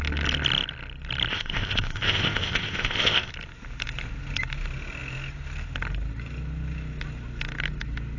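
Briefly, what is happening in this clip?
Can-Am ATV engine running under throttle as the machine is ridden along a rough trail.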